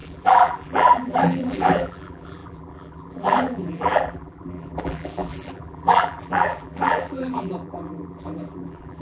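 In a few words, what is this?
puppy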